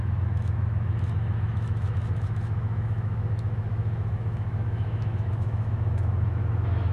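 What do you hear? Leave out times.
Diesel freight locomotives running with a steady low rumble as a double-stack container train rolls onto and across a long stone arch bridge.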